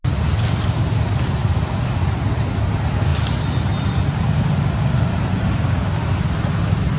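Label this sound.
ambient noise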